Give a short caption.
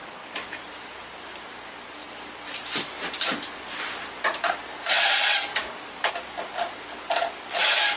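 Clicks and clanks of tools and chain against a bare engine.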